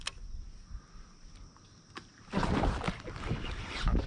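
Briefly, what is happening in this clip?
Sounds aboard a fishing kayak on a river, picked up by a hat-mounted camera: water against the hull, with scattered clicks and several louder knocks and bumps from gear and rod handling. It opens with a brief silence.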